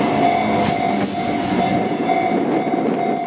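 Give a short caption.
Kintetsu electric trains passing over a level crossing, with steady wheel rumble and clatter while the crossing warning bell rings in stretches.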